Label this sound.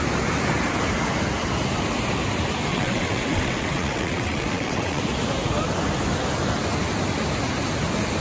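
waterfall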